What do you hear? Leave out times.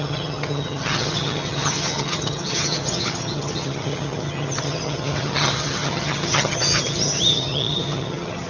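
Large paper pages of an oversized book turned and smoothed by hand, in soft rustles.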